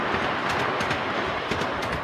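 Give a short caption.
Ride-on miniature park train running along its track, heard from aboard.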